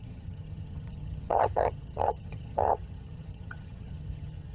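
Four short, harsh calls from an Australian magpie in quick succession, starting about one and a half seconds in, over a steady low outdoor rumble.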